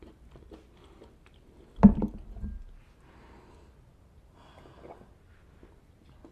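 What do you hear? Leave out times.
Close-miked mouth sounds of people drinking soda: small wet clicks and sips.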